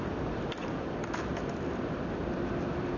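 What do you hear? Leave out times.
Continuous rumbling outdoor noise with many scattered clicks and knocks.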